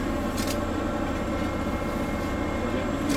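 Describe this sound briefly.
Steady hum of a frigate's onboard machinery and ventilation: several steady tones sound together without change, with a few faint clicks.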